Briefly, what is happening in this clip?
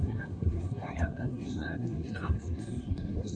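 Airliner cabin noise at a window seat over the wing: a steady low rumble of the jet engines and airflow, with passengers' voices in the background.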